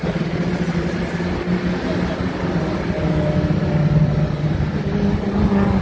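Race car engines running hard as a small group of touring cars approaches along the circuit, the sound growing louder as they close in, loudest about four seconds in.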